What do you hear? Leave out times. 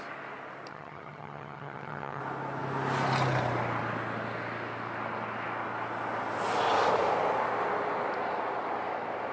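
Vehicle noise: a steady low engine hum.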